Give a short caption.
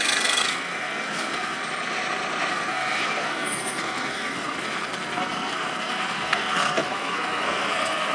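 Heavily loaded multi-axle diesel goods truck running under load on a rough road.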